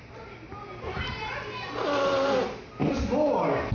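A young child's quiet voice murmuring and vocalising, with a sharp thump just before the end.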